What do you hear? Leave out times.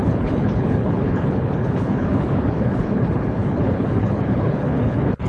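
Steady airliner cabin noise in flight: the low rush of the engines and airflow.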